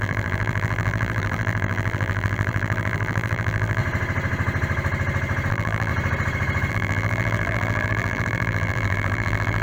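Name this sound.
boat engine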